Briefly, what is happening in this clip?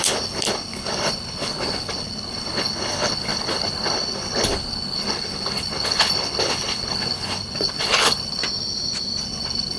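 Steady high-pitched insect chirring.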